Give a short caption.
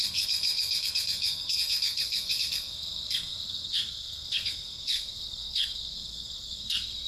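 Birds calling over a steady high insect drone.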